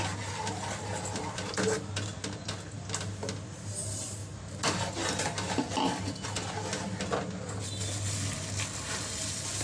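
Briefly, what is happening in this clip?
Metal ladle stirring milk in an aluminium pot, scraping around the pot with several sharp clinks against its sides, over a steady low hum.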